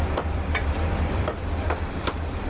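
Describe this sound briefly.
Chinese cleaver chopping on a thick wooden chopping block: about six sharp knocks at uneven intervals, over a steady low hum.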